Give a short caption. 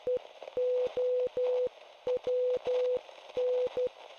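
Morse code received on a radio.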